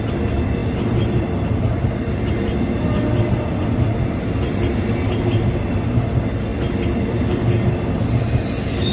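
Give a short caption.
CNR-built stainless-steel passenger coaches rolling past, wheels rumbling and clacking over the rail joints.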